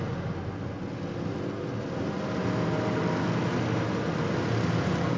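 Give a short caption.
Motorcycle engine running as the bike rides along.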